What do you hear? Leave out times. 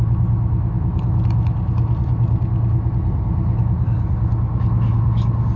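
Boat engine running steadily at idle, a constant low hum, with a few faint clicks and taps from fishing tackle being handled.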